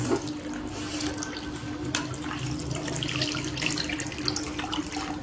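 Warm milk pouring in a steady stream from a glass bottle into a stainless steel bowl of semolina mixture, splashing as it lands.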